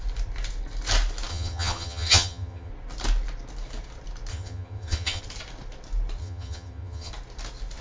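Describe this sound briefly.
Trading-card pack wrappers being torn open and crinkled by hand, with cards shuffled between. The sound comes in short bursts with quieter spells between.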